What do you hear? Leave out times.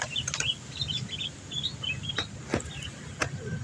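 Cat crunching dry kibble.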